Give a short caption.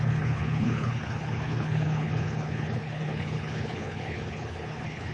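Cadillac 500 V8 engine idling with a steady low hum.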